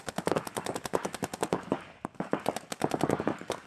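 Paintball markers firing in rapid strings, about a dozen shots a second, with a brief lull about two seconds in.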